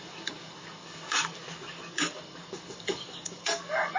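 A metal spoon clicking against a pan as chicken pieces are stirred: a few sharp clicks, two of them loud. Near the end a rooster starts calling in the background.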